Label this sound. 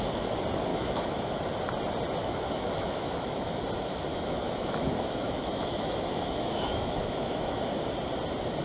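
ocean surf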